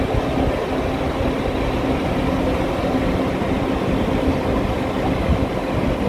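Diesel engine of a Mercedes-Benz O-500RSD double-decker coach running steadily as the coach pulls slowly away across the yard, a continuous engine drone with a low hum.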